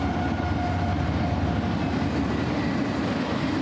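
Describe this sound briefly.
Double-stack intermodal freight train's container cars rolling past close by: a steady, loud rumble and clatter of steel wheels on rail.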